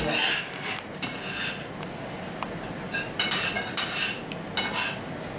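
Spoons and forks clinking and scraping on plates as several people eat at a table, in scattered light clinks.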